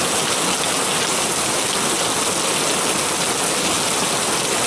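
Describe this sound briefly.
Steady rain falling on a car's windshield and body, heard from inside the cabin as an even hiss with faint scattered drop ticks.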